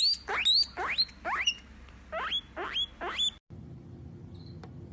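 Guinea pig wheeking: a string of about eight sharp, rising squeals, roughly two a second. This is the excited call a guinea pig gives over food. The squeals stop abruptly about three and a half seconds in, leaving only a faint low hum.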